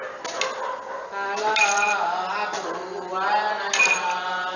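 Iban timang ritual chant sung by a male bard in a slow, wavering voice, with the bells on his ceremonial staff clinking as it is struck on the floor, about once a second, four times.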